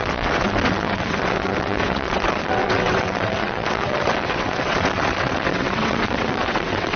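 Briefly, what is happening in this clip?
Steady rain falling on a wet paved path, many drops splashing into a shallow sheet of standing water.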